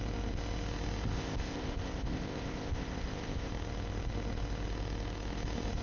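A steady low hum under a faint hiss, with scattered soft low thumps at irregular intervals.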